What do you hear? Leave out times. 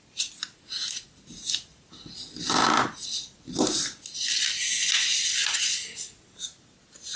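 Sheet of origami paper rustling and crackling as it is folded and pressed into creases by hand, in short irregular bursts with quiet gaps between.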